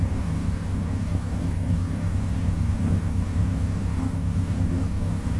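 A steady low hum with an even pitch.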